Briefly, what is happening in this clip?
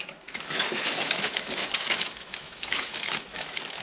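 Plastic packaging crinkling and rustling irregularly as wrapped tripod parts are handled and unwrapped.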